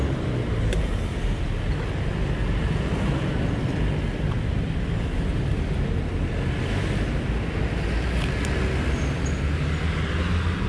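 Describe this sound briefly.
Steady low rumble of motor-vehicle engines and traffic, with a few faint clicks.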